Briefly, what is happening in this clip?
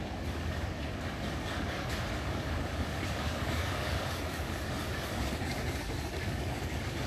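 Indian Railways passenger coaches rolling past at speed: a steady rumble of steel wheels on the rails, with a stream of clicks as the wheels cross rail joints.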